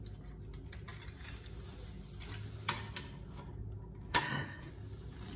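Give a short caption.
Pliers wrench clicking and scraping on the chrome top cover of a Sloan flushometer valve as it is loosened, with a couple of sharp metal clicks.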